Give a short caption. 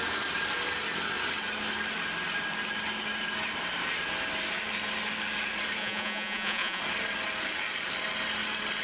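DoAll C4100NC horizontal band saw running, its blade cutting through metal bar stock: a steady hiss under several whining tones.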